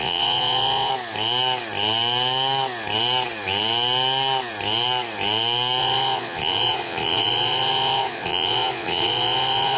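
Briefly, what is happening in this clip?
Large Stihl chainsaw running at full throttle while ripping lengthwise along a log.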